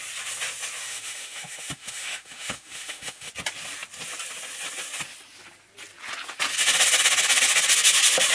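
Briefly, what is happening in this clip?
A rubber-gloved hand scrubbing and wiping a dirty laminate pantry shelf.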